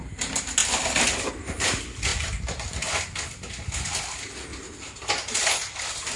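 Irregular soft rustling and scraping noises, many brief scrapes and crackles in quick succession, as of a cat shifting about on the plush carpet of a cat-tower cube.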